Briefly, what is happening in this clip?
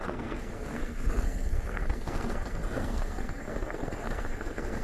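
A steel hardtail mountain bike's tyres rolling fast over dry, loose leaf litter and small rocks: a continuous crackling rush with scattered clicks and rattles.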